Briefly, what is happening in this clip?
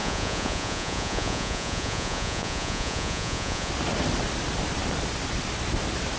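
Steady hiss of background room and microphone noise.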